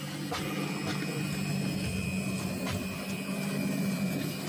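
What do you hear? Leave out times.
Tillig TT-scale BR 23.10 model steam locomotive running along the track: a quiet, steady hum from its electric motor and gear drive, with scattered small clicks from the wheels on the rails.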